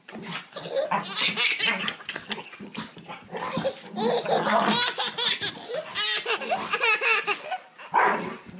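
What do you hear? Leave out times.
Babies laughing: repeated bursts of high-pitched giggles and belly laughs.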